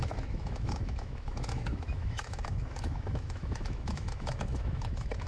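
Mountain bike rolling fast down a dirt singletrack, heard from the bike itself: a steady low rumble of tyres on the ground and wind, with frequent sharp clicks and rattles from the bike over stones and roots.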